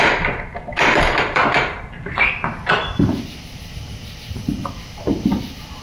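Front door being unlocked and opened: a quick run of sharp clicks and knocks from the lock and latch over the first three seconds, then a few soft thuds about five seconds in.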